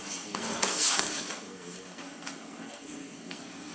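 Two small terrier-type dogs play-wrestling on a leather couch: paws and bodies scuffling and rustling on the leather, loudest about a second in.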